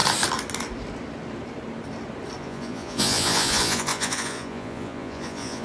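Aerosol can of clear acrylic sealer spraying in two hisses: a short one at the start and a longer one of about a second and a half past the middle.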